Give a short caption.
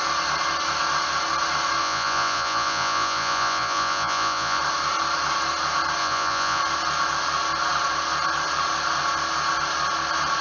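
Brushless motor on a load bench, driven flat out by a Flipsky FSESC 200 A VESC in FOC mode and turning belt-driven alternators as its load: a steady, loud whine with belt and machine noise. The pitch sags a little early on as the current climbs past 130 amps and the motor speed drops.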